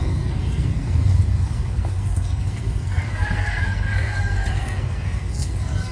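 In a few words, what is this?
rooster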